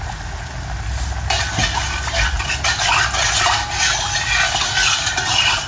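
Stirring salt into a metal pot of warm water, yeast and oil, with irregular scraping and light clinks against the pot that start about a second in.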